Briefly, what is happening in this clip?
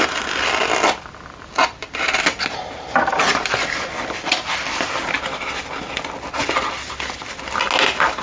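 Unboxing handling noise: a small cardboard box being opened and handled, and plastic wrapping crinkling and tearing as it is pulled off. Several sharp knocks come later as the box and parts are set down on a wooden table.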